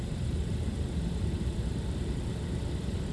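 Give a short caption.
Road noise of a car driving.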